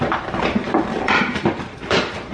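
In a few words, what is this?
food wrappers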